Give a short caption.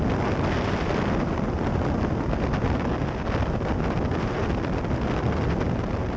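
Steady wind noise rushing over the microphone of a sport motorcycle riding at road speed, mixed with the bike's engine and road noise.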